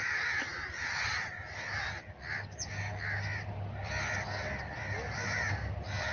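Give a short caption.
Crows cawing over and over, many short calls overlapping.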